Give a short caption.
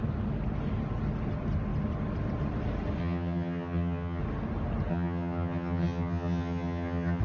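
Steady low drone of a passing cargo coaster's diesel engine, heard across the water.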